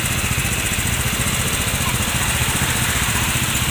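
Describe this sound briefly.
Motorcycle engine idling with a steady, even low rumble.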